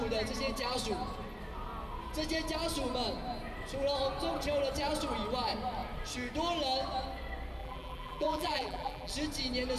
Jinan Road, Legislature - speech
Protest party, A young soldier deaths, Zoom H4n+ Soundman OKM II
中正區 (Zhongzheng), 台北市 (Taipei City), 中華民國, 20 July 2013, 18:25